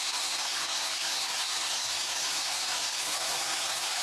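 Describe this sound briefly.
Strips of namak para dough deep-frying in hot oil: a steady, even sizzle.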